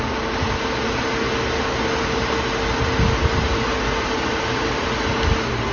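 A 12 V four-wire PC cooling fan running on 12 V: a steady airy whir with a faint steady hum that stops shortly before the end.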